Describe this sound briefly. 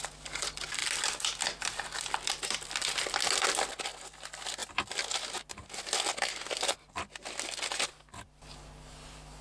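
Plastic wafer-bar wrapper being torn open and crinkled, in irregular bursts of rustling and sharp rips.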